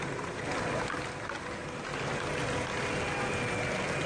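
Lego Great Ball Contraption modules running: a steady whir of Lego motors and gearing, with plastic balls clattering through the modules and a few sharp clicks in the first second and a half.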